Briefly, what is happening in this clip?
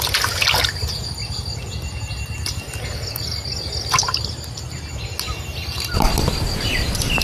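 Fish being worked free of a wet gill net over a steel bowl of water: water sloshing and dripping.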